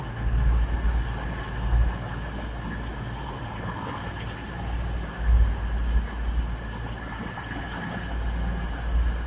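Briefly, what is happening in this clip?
East Midlands Railway Class 222 Meridian diesel multiple unit pulling into the platform. It makes a steady rumble of engines and wheels with a constant high hum over it, and the low rumble swells several times as the coaches pass.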